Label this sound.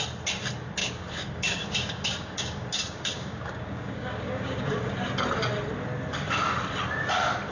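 whisk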